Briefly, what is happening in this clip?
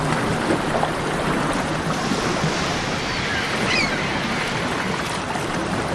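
A steady rushing noise, even and fairly loud.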